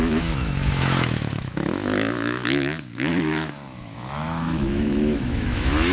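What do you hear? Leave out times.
KTM 450 four-stroke motocross bike ridden on a track.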